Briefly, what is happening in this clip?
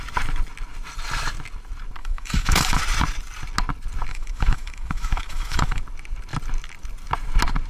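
Skis swishing and scraping over snow, with frequent sharp knocks and clatter as they hit bumps on a forest trail.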